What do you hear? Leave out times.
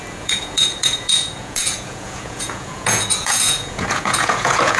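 A metal spoon clinks several times against a bowl's rim, knocking off grated lemon zest.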